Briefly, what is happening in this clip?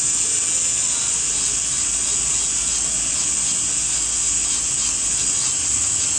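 Slow-speed dental handpiece spinning an abrasive composite-finishing disc with a steady high whine, trimming the line angle of a composite restoration on a model tooth.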